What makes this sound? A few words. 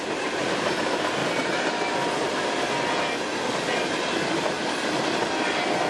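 freight train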